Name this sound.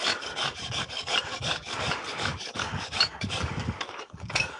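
hoof rasp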